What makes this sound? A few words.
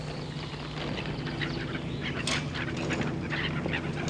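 trolleybus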